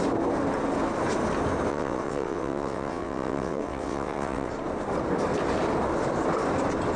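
Sportfishing boat running at sea: a steady rush of engine, water and wind noise, with a few short knocks and rattles now and then.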